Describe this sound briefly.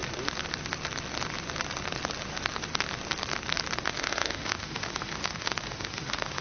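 Steady, dense patter of rain falling close to the microphone, with a few faint whistled notes that rise and fall.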